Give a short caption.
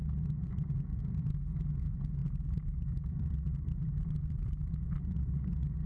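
Steady low rumble of a vehicle driving along a rough country road, heard through an onboard camera's microphone.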